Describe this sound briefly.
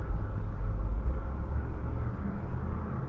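Steady low wind rumble and tyre-on-road noise from riding a bicycle, picked up by a GoPro's microphone.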